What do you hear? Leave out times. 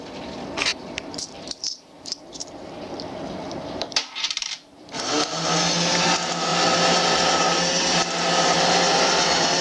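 A few light clicks.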